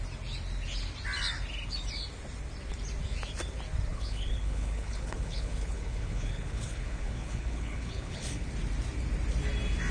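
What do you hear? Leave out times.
Crows cawing now and then, with other birds chirping, over a steady low rumble.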